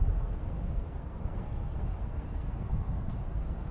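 Wind buffeting the microphone: a steady low rumble with an even hiss above it and no distinct events.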